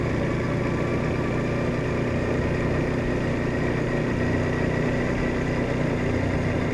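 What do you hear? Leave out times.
Quad bike engine running steadily while riding along, heard from the rider's seat.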